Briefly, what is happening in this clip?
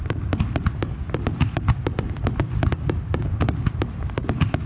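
Star mine fireworks barrage fired from two positions: a dense, rapid string of launches and bursts over a steady low rumble.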